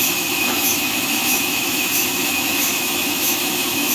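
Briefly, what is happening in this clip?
Horizontal band sawmill running and sawing a neem log, giving a steady high whine.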